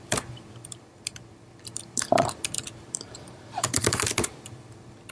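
MacBook Pro laptop keyboard being typed on: a few scattered keystrokes, then a quick run of keys about three and a half seconds in as a terminal command is entered.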